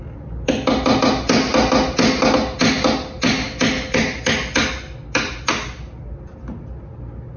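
Claw hammer tapping a brass punch against a C3 Corvette's hood-latch striker to nudge it into adjustment. It gives a rapid run of about twenty sharp metal taps, a few each second, over about five seconds, with a short break near the end.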